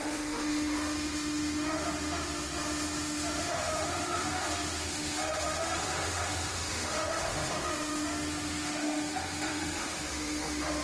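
Octagonal drum seasoning machine running: a steady electric motor hum, with fried potato chips tumbling and rustling inside the turning drum in swells about every second.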